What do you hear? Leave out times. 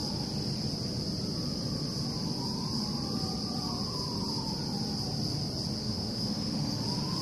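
Insects keep up a steady high-pitched chirring while a distant siren wails.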